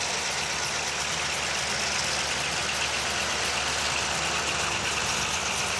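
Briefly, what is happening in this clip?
Several diesel freight locomotives running together, their engines droning steadily and growing gradually louder as they approach and pull past.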